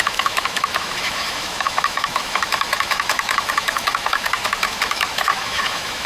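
Pancake batter of egg, water and oil being beaten by hand in a metal camp mug: quick clinking strokes of the utensil against the mug, several a second, in runs with short breaks about one and five seconds in.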